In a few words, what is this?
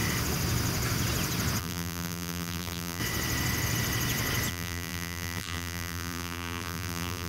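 insects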